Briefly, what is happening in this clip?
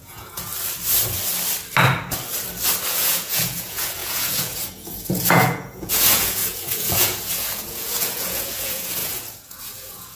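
Clear plastic bag crinkling and rustling as dough inside it is pressed flat by hand and rolled out with a wooden rolling pin on a granite countertop, with several sharp knocks spread through it.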